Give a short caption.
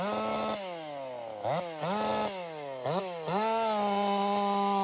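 Jonsered 2149 two-stroke chainsaw, built as a 50cc-class racing saw, at full throttle cutting cookies off a log with a steady high engine note through each cut. Between cuts it drops off and is blipped back up in quick revs.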